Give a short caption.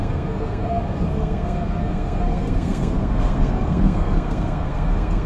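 Tram running along its rails, heard from inside the car: a steady low rumble of wheels on track with a faint hum above it.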